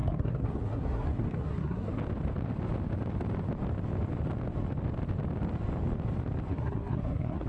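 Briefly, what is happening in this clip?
Wind buffeting an action camera's microphone on a moving Honda Forza 350 scooter, with the engine and road noise running steadily underneath.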